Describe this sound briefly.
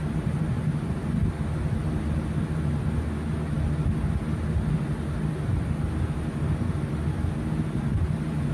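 Room tone: a steady low hum with an even hiss, like a small motor or fan running, with a few faint ticks.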